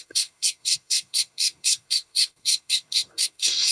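Soft pastel stick scraped with a small blade to make pastel dust: quick, even scratching strokes, about four or five a second.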